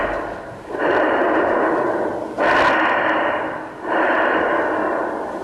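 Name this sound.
breathing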